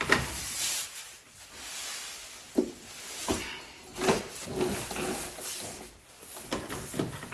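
Plastic clicks and knocks of a 7-pin trailer plug housing being worked loose from a pickup's rear bumper, a handful of separate knocks spread through it.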